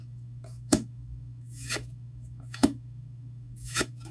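Pokémon trading cards being flipped through one at a time, a card sliding off the stack about once a second: a sharp click and then three softer swishes. A faint steady low hum lies underneath.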